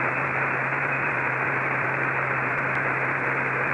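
HF radio static: a steady, even hiss in the headset audio, cut off above the voice band, as the receiver sits open waiting for the controller's reply. A steady low drone from the Kodiak's turboprop runs underneath.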